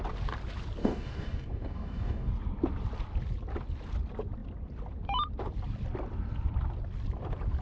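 Wind buffeting the microphone and choppy water slapping and splashing against the hull of a Hobie Lynx pedal kayak under way, with a steady low rumble. A brief high chirp sounds about five seconds in.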